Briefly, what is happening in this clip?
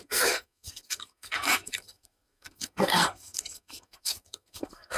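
Close-miked chewing and tearing of meat and soft marrow from braised bones, in short irregular bursts with brief pauses between.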